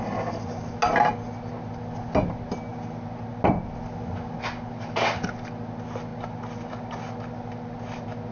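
Exhaust wrap being wound around a steel motorcycle header pipe on a wooden workbench: four sharp knocks in the first four seconds as the pipe and wrap are handled, with rubbing and rustling of the wrap, over a steady low hum.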